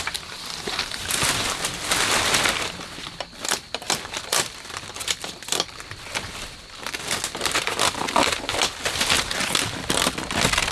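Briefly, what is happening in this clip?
Blade chopping into jungle plant stems: a long, irregular series of sharp strikes, with stretches of leaves and stems rustling between them.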